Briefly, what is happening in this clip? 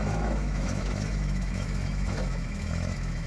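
John Deere 670 compact tractor's three-cylinder diesel engine running steadily as the tractor drives and works its loader, its engine note shifting up and down a few times.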